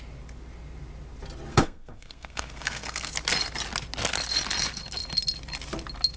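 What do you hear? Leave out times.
Small loose metal hardware, bolts and Allen keys, clinking and jingling in the hand, with a plastic parts bag crinkling.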